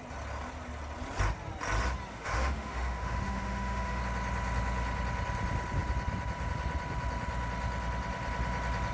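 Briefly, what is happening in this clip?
Diesel engine of a 1999 Sterling LT8511 tandem-axle dump truck running while its hydraulic hoist raises the dump bed.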